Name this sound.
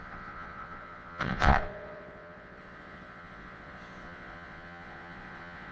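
go-kart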